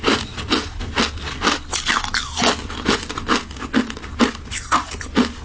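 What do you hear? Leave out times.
Shaved ice crunching as it is chewed close to a clip-on microphone.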